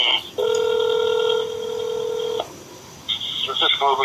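Telephone ringback tone heard through a phone's speaker: one steady low tone lasting about two seconds, starting about half a second in. It signals the line ringing at the other end while the call waits to be answered, just after a recorded announcement ends.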